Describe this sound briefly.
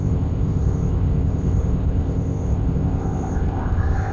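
Steady low rumble of distant city traffic around an urban park, with a faint steady hum.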